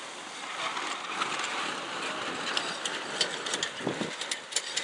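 Wind buffeting the microphone over choppy water, with a run of sharp clicks and crackles in the second half.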